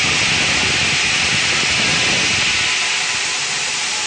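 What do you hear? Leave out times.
Multi-blade granite block cutting machine running, its diamond saw blades cutting stone with a loud, steady hiss that carries a high, shrill band.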